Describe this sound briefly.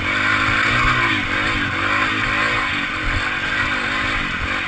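Single-cylinder four-stroke engine of a Yamaha TT-R trail bike running under way, its pitch rising and falling with the throttle.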